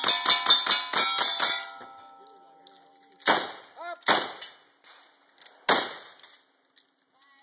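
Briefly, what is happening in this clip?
Shots from a lever-action rifle and a single-action revolver, each answered by the ring of a steel target being hit. A fast string of about ten shots comes first.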